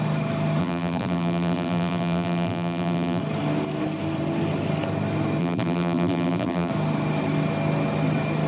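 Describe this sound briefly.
Steady motor hum at a constant pitch from running workshop machinery.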